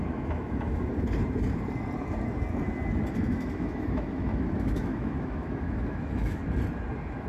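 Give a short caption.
Cologne Stadtbahn light-rail train running in on street tracks and passing close by. Over steady traffic noise.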